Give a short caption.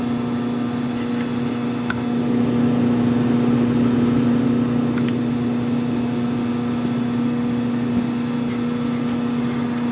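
Steady electrical hum of running shop machinery, one low pitch with a buzzing overtone, holding unchanged throughout, with a few faint clicks from tools being handled.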